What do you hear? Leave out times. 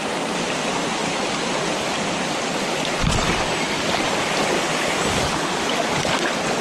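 Mountain stream water rushing steadily over rocks. Scattered clicks and knocks sit over it.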